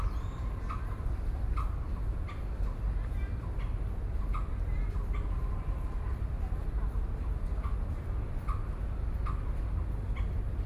Taipei Botanical Garden, Taiwan - Hot and humid afternoon
Hot and humid afternoon, Sony PCM D50 + Soundman OKM II
台北市 (Taipei City), 中華民國, 13 September 2013, 17:12